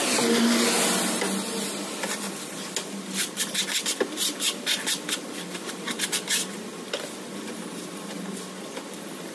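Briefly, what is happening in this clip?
Heavy rain pattering.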